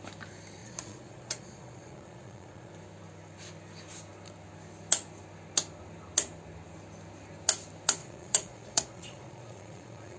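Rotary coarse-voltage selector switch on a VIP-009 bench power supply clicking from one detent to the next as it is turned. A few faint clicks come first, then three loud clicks about half a second apart, then four more in quicker succession.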